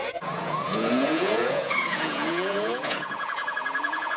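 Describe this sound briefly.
Supercar engines revving hard across several short clips.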